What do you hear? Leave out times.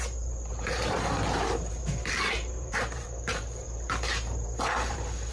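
Insects, crickets among them, chirping steadily, with irregular light clicks and knocks of handling over them.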